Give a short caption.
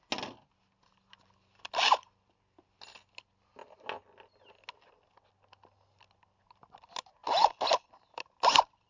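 Hands handling small hardware and tools: scattered short scrapes and crunchy clicks.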